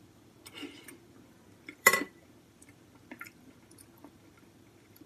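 A person chewing a mouthful of pasta salad with corn, tuna and mayonnaise: soft wet mouth clicks and smacks, with one sharp clink about one and a half seconds in.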